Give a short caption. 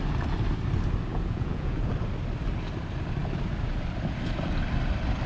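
Four-wheel-drive vehicles rolling past on a rocky dirt track: a steady low rumble of engines and tyres over loose stones.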